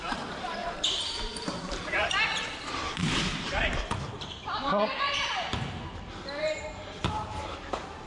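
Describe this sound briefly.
A volleyball rally in a large, echoing gym: sharp smacks of hands and arms striking the ball and other short impacts, under the voices of players calling across the court.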